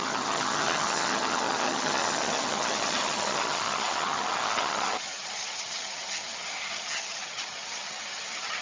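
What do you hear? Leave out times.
Steady rushing hiss of a burning truck being hosed down.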